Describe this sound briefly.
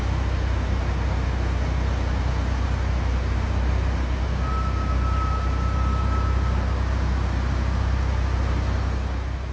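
Steady loud rushing roar of a river in flood, with a deep rumble underneath.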